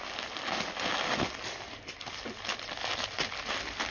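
Clear plastic garment bags crinkling and rustling as packed suits are handled, with a few sharper crackles.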